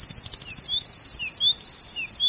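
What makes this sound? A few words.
cricket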